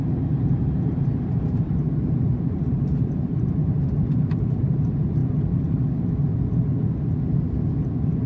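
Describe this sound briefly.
Steady cabin noise inside an Airbus A340-300 on approach with flaps extended: the low, even rush of air over the airframe and the hum of its four CFM56 engines.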